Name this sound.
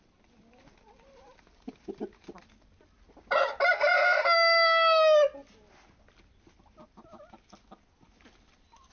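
chicken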